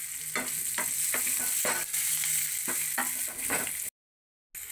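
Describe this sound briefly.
Hot oil sizzling steadily in a frying pan with peanuts, cashews, dal, garlic and green chillies, broken by a string of short crackles and knocks as the chillies go in and the pan is stirred with a spatula.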